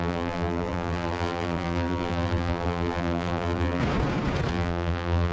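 Steady rush of wind buffeting the microphone while riding an e-bike along the beach, heavy in the low end, with no clear breaks.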